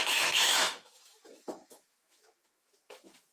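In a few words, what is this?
cordless drill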